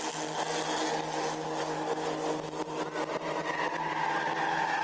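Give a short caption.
Race car engine running hard at speed as a sedan race car passes along the circuit, a steady engine note that holds its pitch.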